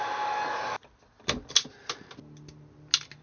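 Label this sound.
heat gun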